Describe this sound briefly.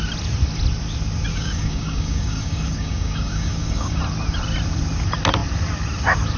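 Birds calling in short, scattered chirps.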